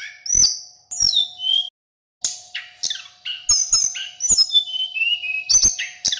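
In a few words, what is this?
songbird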